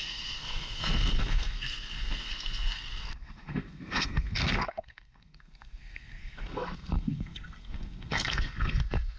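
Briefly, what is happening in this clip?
Seawater rushing and sloshing around a soft-top surfboard close to the camera.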